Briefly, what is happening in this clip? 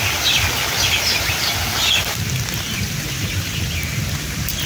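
Outdoor ambience as a rain shower tails off into light drizzle: a steady low rumble.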